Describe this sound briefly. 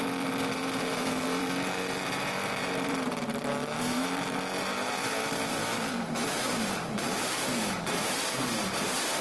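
MV Agusta racing motorcycle engine running on its stand in the pit box and being warmed up with the throttle.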